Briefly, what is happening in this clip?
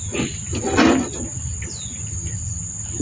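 Steady high-pitched insect buzz, with short scattered chirps and a few brief knocks or taps.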